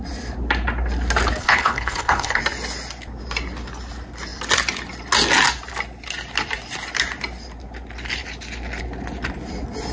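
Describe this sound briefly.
Hard plastic Mini Brands capsule segments and miniature toy products clicking and tapping as they are handled.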